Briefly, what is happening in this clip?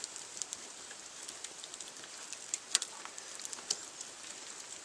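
Wood fire crackling in an open fire pit under a steaming pot of stew: scattered sharp pops over a steady hiss.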